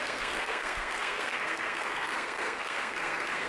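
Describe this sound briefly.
Audience applauding, breaking out suddenly as the accordion piece ends and going on steadily.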